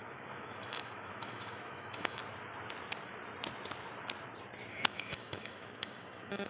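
Greased hands pressing and patting a minced mutton mixture into cutlet patties: faint, irregular small pats and sticky clicks over a low background hiss.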